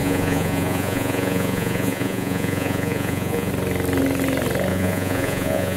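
Petrol engine of a Vigorun VTC550-90 remote-control mower running steadily while the machine crawls through long wet grass, heard faintly with an even drone.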